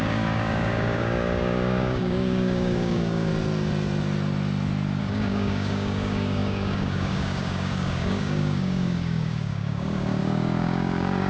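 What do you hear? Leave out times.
Yamaha R15 V3's 155 cc single-cylinder engine heard from on board, revving hard through the gears: its pitch climbs under acceleration and drops when the throttle is rolled off or a gear is changed, again and again.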